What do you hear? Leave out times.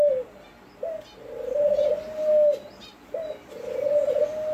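Ringneck (Barbary) dove cooing.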